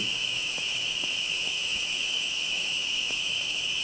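Fireworks from hundreds of firework batteries firing at once, heard as a steady high hiss with a few faint pops scattered through it.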